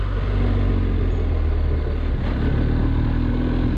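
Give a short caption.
BMW R 1250 GS boxer-twin engine running as the motorcycle rides along, with wind rushing over the microphone.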